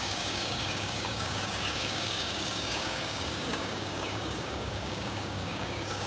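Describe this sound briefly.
Taler bora batter (palm-fruit fritters) dropped by hand into hot oil in a karahi, sizzling steadily as it deep-fries.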